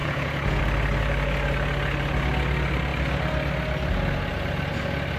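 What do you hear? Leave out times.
Semi tractor's diesel engine idling steadily close by, over a steady rushing noise.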